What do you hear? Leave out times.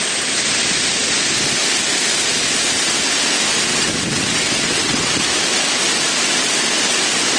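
Heavy tropical-storm rain and gusting wind, a steady unbroken hiss of downpour through the trees.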